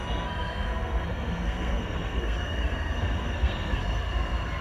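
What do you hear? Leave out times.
Steady low outdoor background rumble, with a few faint short bird chirps.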